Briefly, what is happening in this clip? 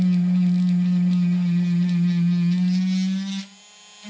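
Cordless rotary tool whining at a steady high speed as it carves bark off a juniper bonsai trunk to make a shari.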